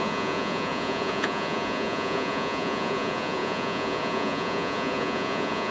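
Cooling fans of running FM broadcast transmitters: a steady whir with a faint steady whine, and a single short click about one and a half seconds in.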